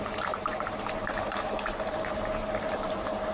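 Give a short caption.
Slush machine running with a steady hum while slush is dispensed from its tap into a plastic cup.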